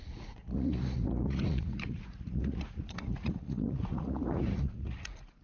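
Footsteps crunching on a gritty pumice-and-sand trail, roughly one step every half second or so, with sharp little ticks of grit underfoot; they fade out near the end.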